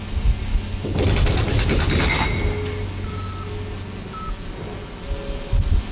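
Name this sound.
demolition machinery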